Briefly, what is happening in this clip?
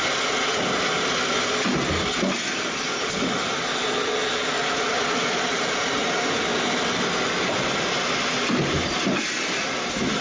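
Stamping press running a progressive deep-drawing die, giving a steady machine noise.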